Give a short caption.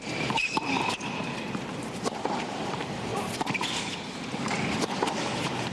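Tennis rally on a hard court: a ball struck back and forth by rackets.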